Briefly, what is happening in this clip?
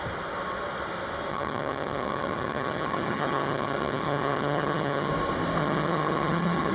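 Sprinter Light Train electric multiple unit pulling away from the platform. Its traction drive gives a whine that rises steadily in pitch as the train gathers speed, over the rolling rumble of the wheels and a steady higher hum.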